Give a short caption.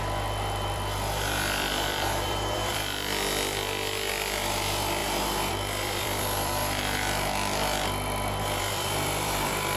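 Electric motor running with a steady hum while an aluminium Honda CBR650 rear footrest is pressed against the buffing wheel on its shaft, giving a rough hissing scrape.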